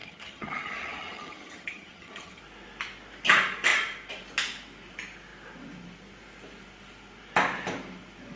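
A few sharp clicks and knocks in a small room: a quick cluster about three and a half seconds in and a single louder one near the end, with fainter ticks between.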